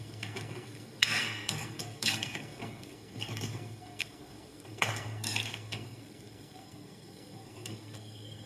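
Steel spatula scraping and clinking against a metal kadhai while stirring kidney beans into thick masala gravy. The strokes come irregularly, about a second apart, and thin out near the end.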